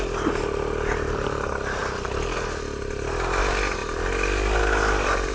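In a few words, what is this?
pocket bike engine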